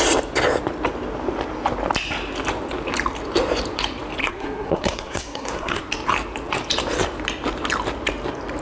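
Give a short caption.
Close-miked biting and chewing of sticky braised fatty pork: a steady, irregular run of wet mouth clicks and smacks.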